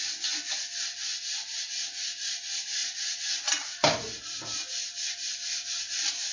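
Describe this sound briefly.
A brass pot scrubbed by hand with a cleaning paste: a steady, rhythmic rasping rub of hand on metal, broken by three sudden knocks.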